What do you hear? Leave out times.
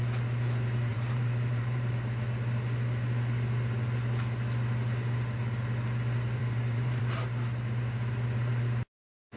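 A steady low machine hum fills the kitchen.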